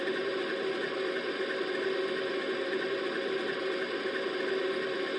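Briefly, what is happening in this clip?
ESU LokSound decoder in a Roco BR 232 model locomotive playing a recorded BR 232 diesel engine idling steadily, heard through an EM1 speaker fitted into the milled-out fuel tanks.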